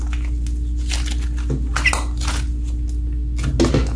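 Soft butter slime being kneaded and squeezed by hand, giving off irregular small crackles and clicks that come a little stronger near the end.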